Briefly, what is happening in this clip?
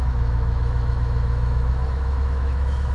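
Scania R143E500's 14-litre V8 diesel engine running at low speed, heard from inside the cab, its note rising and falling a few times as the truck is driven.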